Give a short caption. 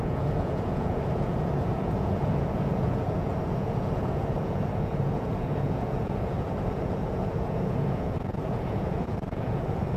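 Kenworth W900L semi truck driving at highway speed.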